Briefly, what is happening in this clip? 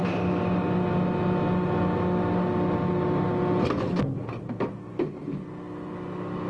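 Schwabe DG75 straight-ram hydraulic platen press running.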